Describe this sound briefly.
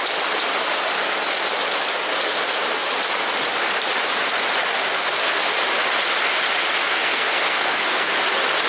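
Heavy rain pouring down steadily, a dense even hiss of a downpour.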